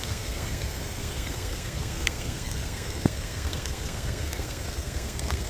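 Rain falling through the woodland trees: a faint, steady hiss with a few scattered drop ticks.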